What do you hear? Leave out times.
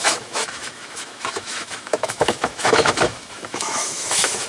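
Hard plastic glove compartment being worked into its dashboard opening: irregular scraping and rubbing of plastic on plastic with a string of clicks and several sharp knocks.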